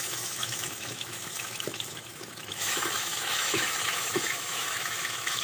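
A battered chicken leg piece deep-frying in hot oil in a steel karahi, sizzling steadily and growing louder about two and a half seconds in.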